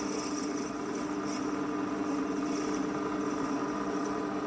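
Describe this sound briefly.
Warco WM180 bench lathe running at speed, a steady whine from its motor and drive.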